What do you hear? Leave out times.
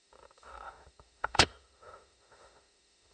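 Handling noise from a rifle-mounted GoPro in its case: scattered rubbing and knocks.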